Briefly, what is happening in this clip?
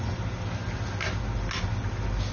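Broccoli simmering in water in a nonstick frying pan over a steady low hum.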